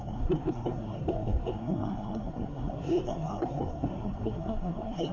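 Steady low background hum, with a few faint short sounds over it.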